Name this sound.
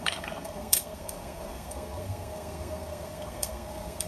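hammer on anvil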